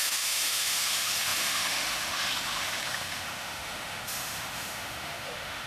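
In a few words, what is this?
pouring liquid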